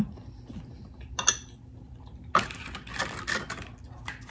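A sharp click about one and a half seconds in, then short bursts of dry crackling and clatter as hard corn taco shells are handled and lifted from a platter.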